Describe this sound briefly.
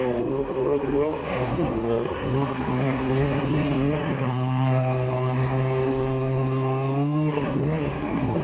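Snowmobile engine running while under way, its pitch climbing and dropping again and again as the throttle is opened and eased.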